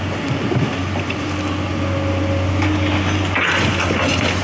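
Hydraulic excavator's diesel engine running steadily, with footsteps scraping and crunching on loose stony soil as someone climbs a steep slope, one louder scuff about three and a half seconds in.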